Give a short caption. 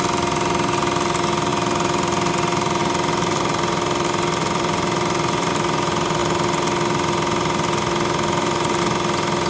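Steady mechanical whir: a constant hum with several fixed tones over an even hiss, unchanging throughout.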